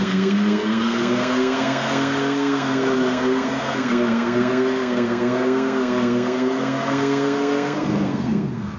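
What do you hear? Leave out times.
Straight-piped 2002 Ford Ranger's 4.0-litre V6 revving hard through burnouts and donuts, the rear tires spinning with a hiss of tire noise.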